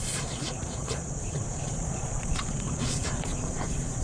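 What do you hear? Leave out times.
Crickets chirring steadily in one even high band, with scattered small clicks and smacks from a man chewing food.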